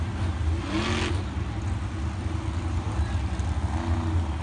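Monster truck engine running with a deep, steady rumble, blipped in short revs that rise and fall in pitch about a second in and again around four seconds in.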